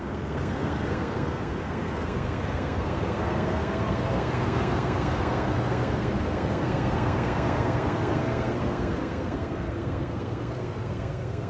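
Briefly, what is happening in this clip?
Land Rover Defender engine running steadily while the truck works through a deep muddy rut, under a loud continuous rush of noise.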